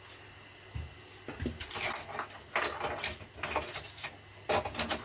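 Small metal tools and parts clinking and clattering as they are handled and rummaged through by hand. An irregular run of knocks and jingles with some ringing begins about half a second in and grows louder toward the end.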